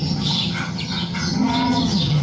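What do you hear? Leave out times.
Two cats in a fighting standoff, growling low and letting out drawn-out yowls that rise and fall in pitch.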